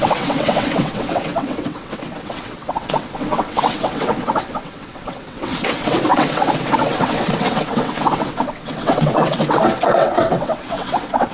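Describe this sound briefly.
Guinea pigs scurrying and rustling about on wood-shaving bedding, a busy patter of many small clicks and rustles.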